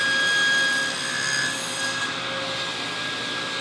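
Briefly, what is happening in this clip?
Table saw running at full speed with a steady whine.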